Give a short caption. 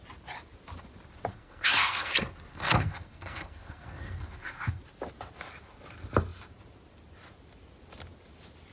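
Hardcover picture book being handled and turned over to its back cover.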